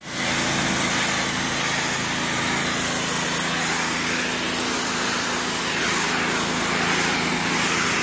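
Pressure washer running steadily, its high-pressure spray hissing against a concrete slab over a low, even machine hum.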